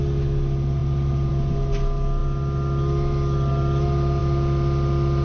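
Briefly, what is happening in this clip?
Kubota KX057-4 excavator's diesel engine running steadily under hydraulic load while it works logs.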